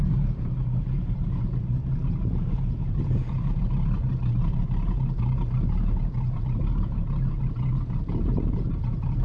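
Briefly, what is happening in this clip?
Rinker Captiva 21-foot stern drive's inboard engine running steadily at low speed as the boat motors along.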